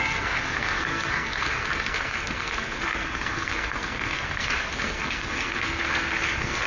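Large audience applauding: a steady, dense patter of many hands clapping.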